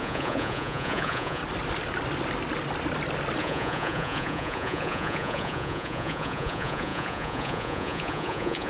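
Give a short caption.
Fast current of water rushing steadily through a field drainage ditch at a culvert being cleared of beaver-dam debris.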